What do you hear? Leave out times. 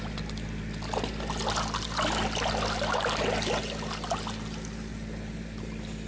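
Small lake waves lapping and splashing against a rocky shore.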